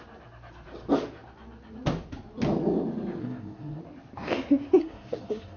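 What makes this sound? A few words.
dog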